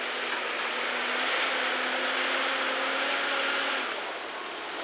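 Timberjack skidder's diesel engine working hard as the machine drives, its pitch rising a little, then easing off briefly about four seconds in.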